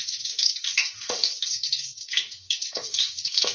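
Bay leaves and dried red chillies sizzling and crackling unevenly in hot mustard oil in an aluminium pot, the first tempering of the spices.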